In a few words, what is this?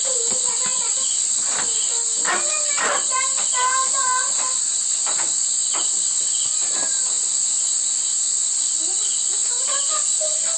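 insects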